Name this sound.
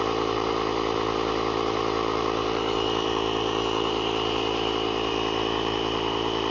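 air compressor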